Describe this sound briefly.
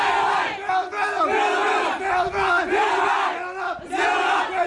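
A group of teenagers shouting together, many voices overlapping without a break, as a team huddle cheer.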